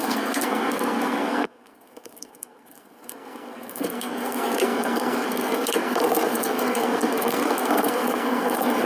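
Knife carving through a charred, juicy shawarma stack of chicken, turkey, beef and lamb fat: a wet, crackly squishing with sharp crunchy ticks as the blade cuts the crisp crust. A short stretch cuts off suddenly about a second in, and after a pause a longer stretch builds up again and runs on.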